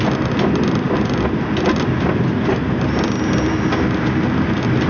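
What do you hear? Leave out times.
Diesel railbus running along a branch line, heard from the driver's cab: a steady engine and running drone, with occasional clicks from the wheels over the track.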